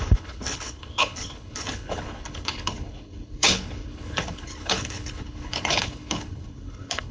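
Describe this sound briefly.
Irregular small clicks and taps of a screwdriver tip and gloved hands against a laser printer's plastic and sheet-metal parts.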